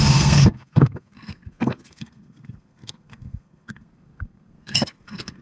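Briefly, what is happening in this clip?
Metal tools and steel vise parts clinking, knocking and scraping by hand during reassembly of a machinist's mill vise.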